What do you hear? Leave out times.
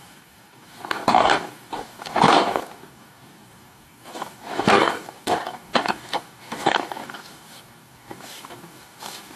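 A cardboard jigsaw puzzle box being unwrapped and opened by hand: irregular crinkles, scrapes and knocks of plastic wrap and cardboard.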